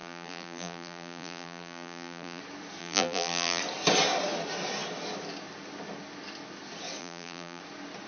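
Plastic skimmer stirring and scraping through cheese curds and whey in a stainless steel pan, with the whey sloshing as the curds are pushed together into one mass. A sharp knock of the skimmer against the pan about three seconds in and another a second later, each followed by swishing.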